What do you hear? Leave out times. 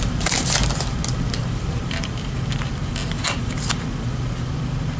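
Foil Panini Prizm trading-card pack being torn open and its wrapper crinkled.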